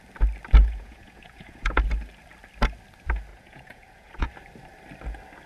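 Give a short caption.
Irregular muffled knocks, clicks and low thumps picked up underwater through a GoPro's waterproof housing fixed to a chum pot.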